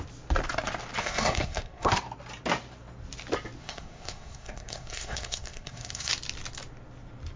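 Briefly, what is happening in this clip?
Packaging of an O-Pee-Chee Platinum hockey card box being opened and its foil card packs crinkling and tearing as they are pulled out and ripped open.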